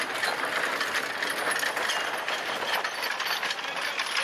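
Many marching feet on a paved road, with a steady rattling clatter from a hand-drawn gun carriage rolling on its spoked wheels.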